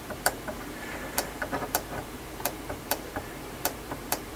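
Small tactile push buttons on a Pi1541 board clicking as they are pressed again and again, to step through files. There is a sharp click about every half second, often followed by a fainter one.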